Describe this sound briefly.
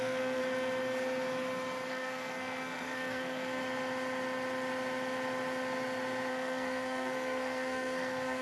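1989 Amada HA-500 horizontal bandsaw running and cutting through a round metal bar as the saw head feeds down: a steady machine whine made of several held tones.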